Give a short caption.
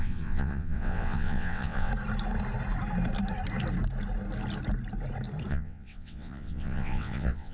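Underwater water noise picked up by a speargun-mounted action camera as the freediver swims, with scattered clicks.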